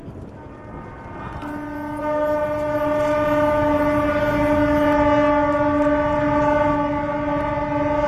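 Low rumble and wash as the hull of a very large LPG carrier slides down the launch way into the water. About one and a half seconds in, a ship's horn starts one long, steady blast that holds on.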